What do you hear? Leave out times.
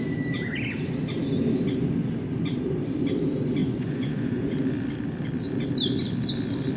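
Crested kingfisher calling.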